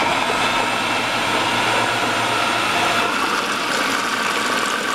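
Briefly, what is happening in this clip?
Electric food processor running steadily, its blade blending avocado and melted chocolate into a thick pie filling.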